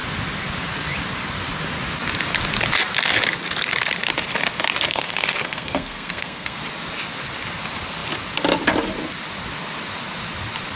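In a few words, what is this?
plastic wrapper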